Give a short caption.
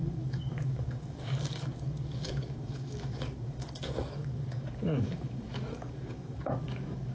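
People chewing and biting into fresh strawberries close to the microphone, with frequent wet mouth clicks and smacks over a steady low hum.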